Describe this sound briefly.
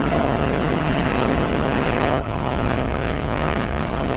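Boeing 787 Dreamliner's twin turbofan engines at climb thrust just after takeoff: a steady jet rush with a thin whine that slowly falls in pitch as the airliner passes.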